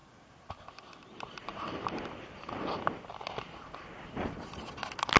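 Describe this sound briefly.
Wind buffeting and rustling on an action camera's microphone in flight, mixed with the clicks and knocks of the camera being handled and turned.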